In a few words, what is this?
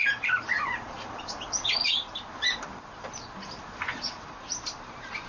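songbird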